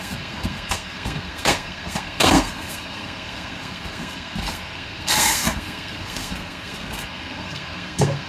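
Cardboard shipping box being handled and opened by hand: a few sharp knocks and thumps of the box and its flaps, the loudest a little over two seconds in, and a short rustle around five seconds in.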